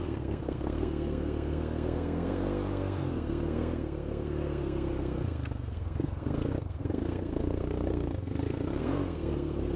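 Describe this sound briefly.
Yamaha Raptor 700 ATV's single-cylinder four-stroke engine running under way.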